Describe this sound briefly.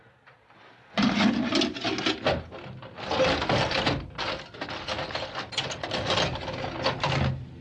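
Rummaging through kitchen drawers: repeated wooden knocks and thunks, with small hard objects clattering and rattling.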